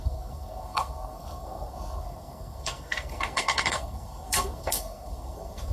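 Scattered small, sharp clicks and taps, with a quick run of several about three and a half seconds in, over a faint low hum.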